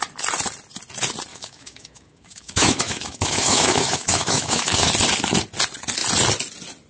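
The foil wrapper of a Transformers trading card booster pack being torn open and crinkled by hand, in two long rustling stretches with a short pause about two seconds in. Near the end there is quieter handling as the cards come out.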